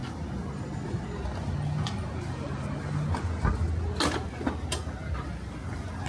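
Street traffic: road vehicles passing with a steady low rumble, and a couple of sharp clicks a little past the middle.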